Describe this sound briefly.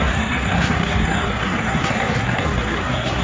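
Motor vehicle engines running close by, a steady low rumble with road traffic noise, as a diesel wheel loader works at close range.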